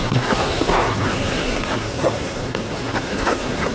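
Footsteps and soft touches of a football on artificial turf, a few scattered light taps as players move with the ball.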